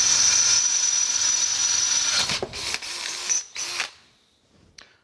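Cordless drill boring a letter F bit into a cast-iron casting to make a tap hole, running steadily with a high whine. About two seconds in it breaks into a few short bursts, then stops about three and a half seconds in.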